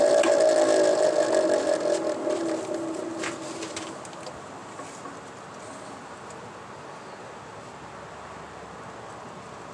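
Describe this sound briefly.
Wood lathe motor spinning up with a steady hum.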